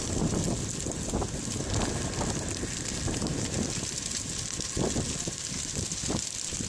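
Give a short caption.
Grass and brush burning in a prescribed fire, with many sharp irregular crackles over a steady rushing noise. Wind buffets the microphone throughout.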